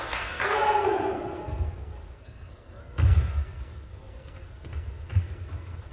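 Basketball game play: the ball bouncing on the court with dull thuds, the loudest a little over two and a half seconds in, short high sneaker squeaks, and players' voices calling out.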